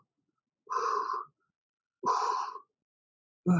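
A man's forceful exhalations, one with each butterfly crunch, about every second and a quarter. The last one, near the end, is voiced like a grunt.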